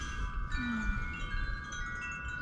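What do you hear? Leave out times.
Tubular metal wind chimes ringing in the breeze, many overlapping notes struck at random throughout.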